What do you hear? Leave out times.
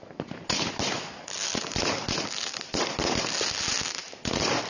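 Consumer firework battery (multi-shot cake) firing: rapid launch bangs one after another.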